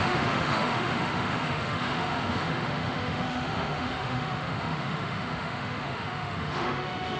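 Diesel concrete mixer truck driving away, its engine and road noise slowly fading as it pulls off.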